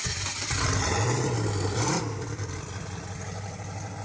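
Turbocharged 427 LSX V8 starting up, revving up and down briefly about a second in, then settling into a steady, lumpy idle like a cammed LS.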